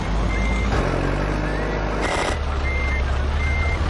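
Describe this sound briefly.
Truck reversing sound: an engine rumbling low with a reversing alarm beeping steadily.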